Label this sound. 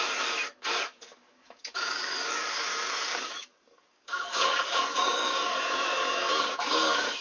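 drill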